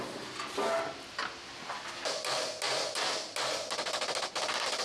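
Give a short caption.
Hammer blows on a Panhard EBR 90's sheet-metal mudguard, panel beating it back into shape on a steel workbench. The blows come in irregular bursts.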